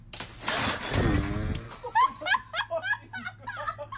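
A crash lasting about a second and a half as a hanging hammock chair falls to the ground with a man in it, followed by bursts of laughter.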